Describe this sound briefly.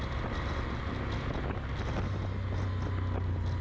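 Yamaha Super Ténéré XT1200Z's parallel-twin engine running through a Mivv Speed Edge slip-on exhaust at motorway speed, under heavy wind noise on the microphone.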